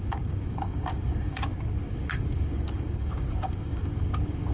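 Small irregular clicks and ticks of a screwdriver working screws out of an electric drill's plastic housing, about two or three a second, over a steady low hum.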